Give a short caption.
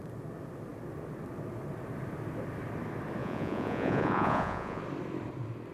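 An ICE high-speed train passing at speed.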